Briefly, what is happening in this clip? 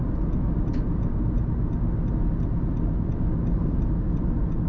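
Car driving along, a steady low rumble of engine and road noise.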